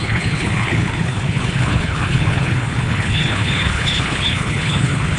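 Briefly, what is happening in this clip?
Steady mixed traffic of motorcycles and cars crossing a railway level crossing: small engines running and tyres on wet asphalt, a continuous rumble with no breaks.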